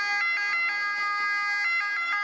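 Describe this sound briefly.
Italian ambulance's two-tone siren alternating steadily between two pitches, getting louder as the ambulance approaches.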